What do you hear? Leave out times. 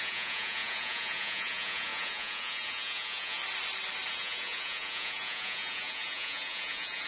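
A sawmill band saw cutting lengthwise through a teak log. The machine runs on steadily as the blade feeds through the wood, with a constant high hiss above the motor noise.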